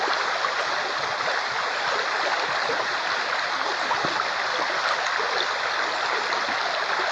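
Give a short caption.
Shallow river running over a stony riffle: a steady rush of flowing water.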